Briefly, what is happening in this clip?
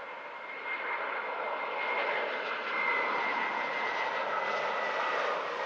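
Airbus A320 jet airliner on landing approach passing low by.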